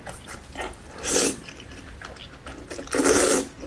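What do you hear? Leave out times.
A person slurping up mouthfuls of spicy noodles eaten with chopsticks, close to the microphone.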